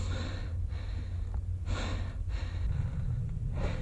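A person breathing hard, three heavy breaths about two seconds apart, over a steady low rumble.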